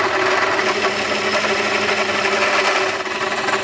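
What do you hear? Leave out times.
Angle grinder with a thin cut-off disc cutting through steel bar in a vise, in three bursts with short breaks.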